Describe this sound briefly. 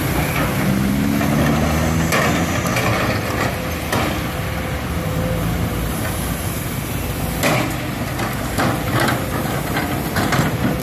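Heavy machinery diesel engines running steadily, an excavator and dump truck at work.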